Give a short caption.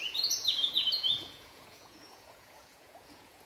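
A bird singing.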